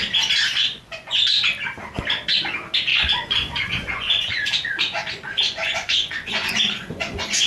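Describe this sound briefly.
Lovebirds chattering in quick, shrill chirps.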